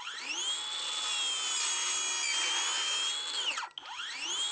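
SKIL PWR CORE 20 XP brushless 7-1/4-inch circular saw with a Diablo blade cutting through a 2x4 with framing nails driven into it. A high motor whine climbs as the blade spins up, holds steady through the cut, cuts off sharply just before four seconds, and climbs again.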